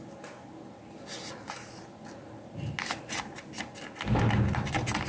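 Origami paper being folded in half by hand: quiet at first, then crisp rustles and crackles of the paper from about three seconds in, with soft low thumps near the end as the fold is pressed down.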